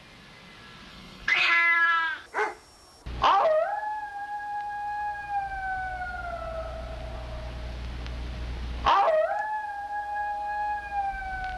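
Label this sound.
cat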